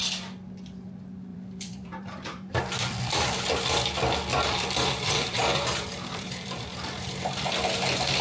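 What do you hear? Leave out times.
Bicycle workshop work: a few light clicks.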